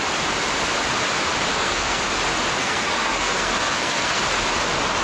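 Steady rushing of a mountain river flowing over rocks.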